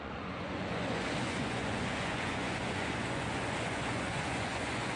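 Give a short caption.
Coupled E6 Komachi and E5 Hayabusa Shinkansen passing through the station at high speed.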